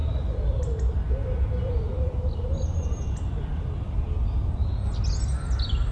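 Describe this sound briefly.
Birds chirping and singing in short, high-pitched phrases scattered throughout, over a low steady rumble.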